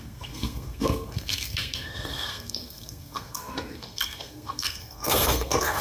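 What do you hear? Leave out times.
Close-up eating sounds: chewing and crunching of mutton innards, rice and raw greens eaten by hand.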